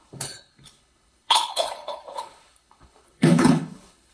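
Kitchen items being handled on a counter: a few light knocks and rattles, then one louder short thump about three and a half seconds in.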